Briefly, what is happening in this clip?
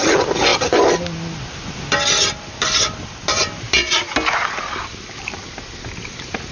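Sliced onions deep-frying in oil in a large metal wok, sizzling steadily.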